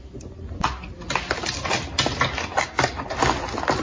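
Hands working at a toy box's plastic packaging and cardboard insert: irregular clicks and crinkles, several a second, starting about a second in.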